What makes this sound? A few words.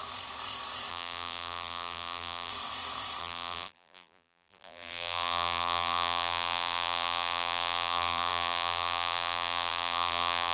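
belt grinder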